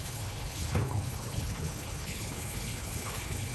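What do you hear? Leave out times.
Water sloshing and splashing in a tub as raw whole chickens are rinsed by hand, over a steady low rumble.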